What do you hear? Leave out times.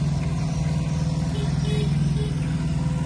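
An engine running steadily at an even speed, a constant low drone that doesn't change in pace.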